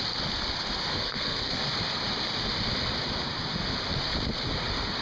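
Steady rush and hiss of water streaming and spraying past the hull of a racing sailboat sailing fast and heeled over.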